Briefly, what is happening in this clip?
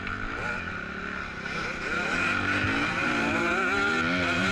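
Motocross bike engine racing, heard from a helmet-mounted camera, its pitch rising and falling as the throttle opens and closes.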